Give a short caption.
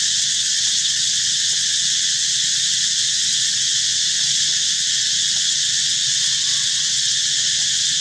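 Steady chorus of insects, a dense unbroken high buzzing hiss that holds an even level throughout.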